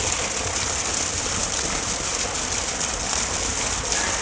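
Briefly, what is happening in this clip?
Steady rushing hiss of running water.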